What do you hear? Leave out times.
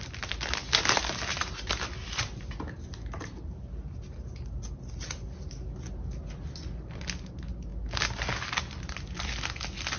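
Clear plastic sleeves crinkling and rustling as they are handled and envelopes are slid into them, in irregular crackles that come and go with a few quieter pauses.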